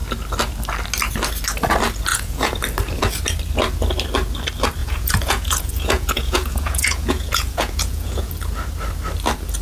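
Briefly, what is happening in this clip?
Close-miked chewing of bean sprouts and noodles.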